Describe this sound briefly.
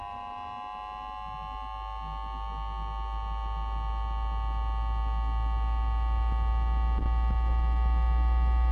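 JR East E2-1000 Series Shinkansen's 3-level IGBT VVVF inverter and traction motor, picked up electrically by an inductor coil rather than a microphone, whining in layered steady tones during acceleration in asynchronous PWM mode.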